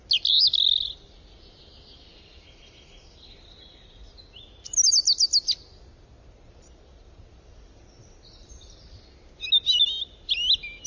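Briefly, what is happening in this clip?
A songbird singing.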